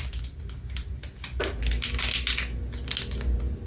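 Thin plastic packaging crinkling and crackling in the hands as a small Bluetooth key finder is worked out of its bag, in a string of short irregular clicks.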